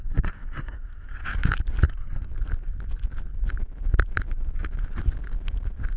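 Handling noise on a body-worn GoPro as its wearer moves: irregular knocks and scraping over a steady low rumble.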